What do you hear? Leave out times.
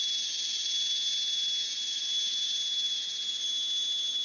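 Chorus of forest insects such as crickets: a steady, shrill, high-pitched trill that holds one pitch throughout.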